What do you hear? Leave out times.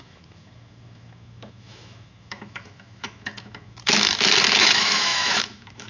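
Hand tools and metal parts being worked on a Briggs & Stratton Quantum mower engine while its carburetor is taken off: scattered light metal clicks and knocks.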